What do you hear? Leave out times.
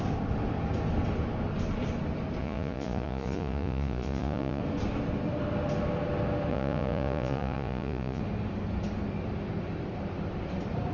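Mercedes-Benz O530 Citaro city bus heard from inside the passenger cabin while driving: steady diesel engine and drivetrain drone with road noise and scattered clicks and rattles.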